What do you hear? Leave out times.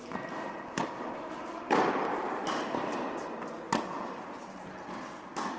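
Tennis rally.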